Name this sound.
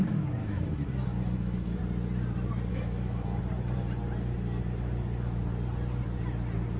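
motorcycle engine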